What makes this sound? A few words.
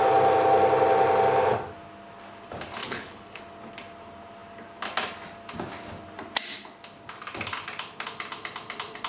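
milling machine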